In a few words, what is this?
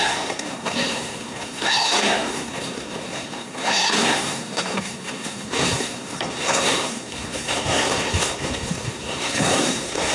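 chicken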